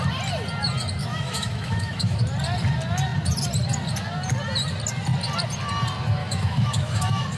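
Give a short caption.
Basketball bouncing on a hardwood court, with sneakers squeaking in short chirps over the steady murmur of an arena crowd.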